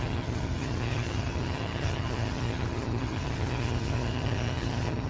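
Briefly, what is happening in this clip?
Ryobi BG612G 6-inch bench grinder running steadily, its motor humming. A brass piece is held against the spinning wheel, making a continuous rubbing hiss.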